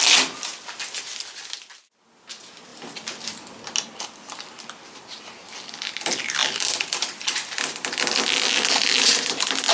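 Old duct tape being peeled and torn off the rusted metal roof gutter of a VW T2 bus, crackling and crinkling, with a sharp crackle just after the start. The audio drops out briefly about two seconds in, and the crinkling grows louder and denser over the last few seconds.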